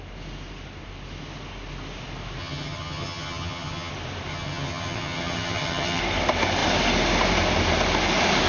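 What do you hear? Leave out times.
A freight train hauled by EMD G16 and G26 diesel-electric locomotives passes at speed.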